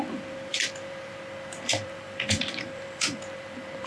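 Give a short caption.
Computer keyboard and mouse clicking: about eight short, irregularly spaced clicks and taps over a faint steady hum.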